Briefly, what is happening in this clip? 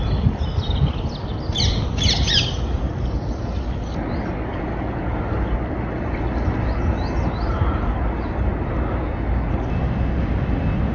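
Small birds chirping.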